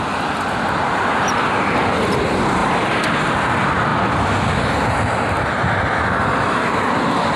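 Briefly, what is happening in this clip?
Steady rushing background noise that slowly swells and eases, with no distinct events.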